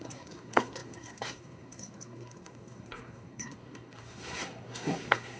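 Keys jangling and sharp metallic clicks of a lock as a wire-mesh jail cell door is unlocked and swung open. A handful of separate clicks and rattles, the loudest about half a second in and again near the end.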